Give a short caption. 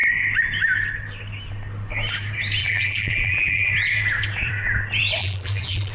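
Many small birds chirping and twittering in quick, dense bursts, over a steady low hum.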